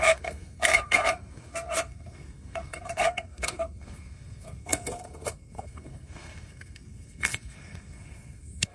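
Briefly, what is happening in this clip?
Metal camp cookware and utensils clinking and scraping, a string of light knocks with a short metallic ring.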